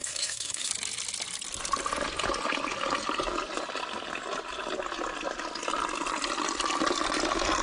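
Water running from a spring spout and splashing into a stone trough, a steady splashing trickle that grows fuller about one and a half seconds in.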